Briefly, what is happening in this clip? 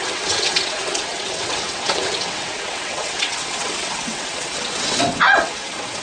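Shower spray running steadily onto a person and the tiles, a continuous hiss of falling water.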